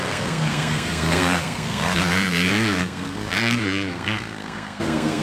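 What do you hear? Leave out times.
Husqvarna factory MX2 250cc four-stroke motocross bikes being ridden hard on a dirt track, the engines revving up and down as they accelerate and shift through the gears. The sound changes abruptly several times.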